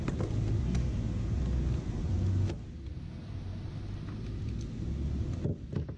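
Clear plastic clamshell packaging crackling and clicking as it is handled and opened, and a coiled cable is pulled out. Under it runs a steady low rumble, which is the loudest sound.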